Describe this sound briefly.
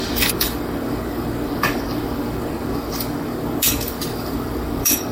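Two metal spoons clinking and scraping against each other as ground beef is pushed off into tortilla chip scoops: scattered light clicks over a faint steady hum.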